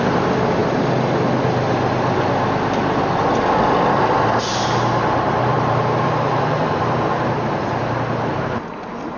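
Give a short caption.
Double-decker bus's diesel engine running as it pulls away and drives past, the engine note changing as it moves off.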